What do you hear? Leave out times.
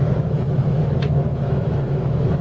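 Twin inboard engines of a Carver 41 motor yacht idling with a steady low rumble while the boat is eased back into a slip.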